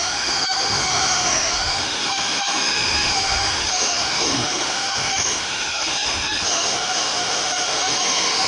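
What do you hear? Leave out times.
Worx WG322 20V cordless electric chainsaw running continuously as it cuts through a log. The motor's whine wavers slightly in pitch as it works under load.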